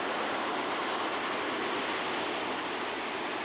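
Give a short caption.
Pacific Ocean surf breaking and washing up a sandy beach.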